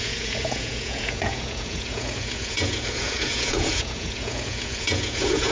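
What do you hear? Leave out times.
Raw chicken thigh pieces sizzling in hot oil with sautéed onions and garlic in a metal stockpot.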